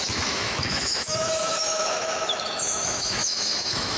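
Basketball game play: the ball bouncing on the court with repeated thumps, and several high-pitched squeaks of sneakers on the floor.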